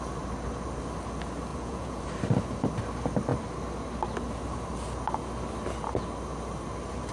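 Footsteps crunching in fresh snow: a quick run of short crunches about two and a half seconds in, then single sharp crunches spaced about a second apart, over a steady hiss.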